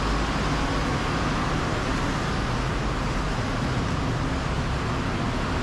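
Steady city street traffic noise, with the low rumble of vehicle engines.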